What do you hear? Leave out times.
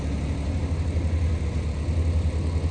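Heavy diesel engines of a Komatsu excavator and bulldozer running steadily.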